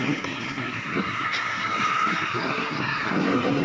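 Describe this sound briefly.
Street traffic heard while riding along a road: motorcycles and other vehicles passing.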